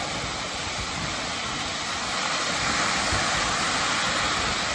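Small waves breaking and washing up a stony cobble beach, the wash swelling about three seconds in. Wind buffets the microphone with low gusty rumbles.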